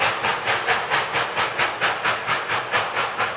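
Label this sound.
steam locomotive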